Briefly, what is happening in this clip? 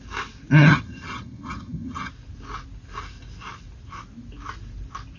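A person chewing a crunchy Fuego Takis rolled tortilla chip.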